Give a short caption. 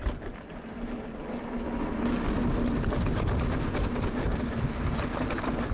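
29er mountain bike riding down rough singletrack, heard from a helmet-mounted action camera. Tyres roll over dirt and rock, with scattered sharp knocks and rattles from the bumps.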